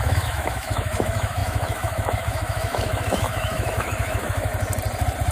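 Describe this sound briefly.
Yamaha R15 V3's 155 cc single-cylinder engine running under light throttle at low speed over a dirt trail, heard close up from the bike, with knocks and rattles from the rough ground.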